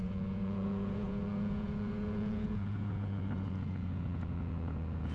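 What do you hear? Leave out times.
Yamaha MT-09's three-cylinder engine pulling away and accelerating along the road.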